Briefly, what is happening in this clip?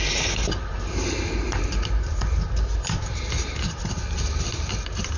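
Scattered small metal clicks and scrapes from a steel rod working at the gear inside a Hueck metal window handle's gearbox as the inner parts are loosened.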